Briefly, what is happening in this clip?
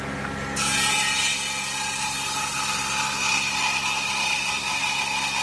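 Woodworking machine running steadily with a motor hum.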